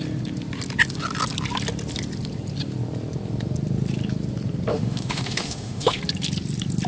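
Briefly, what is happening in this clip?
Water poured and trickling over bok choy leaves as they are rinsed.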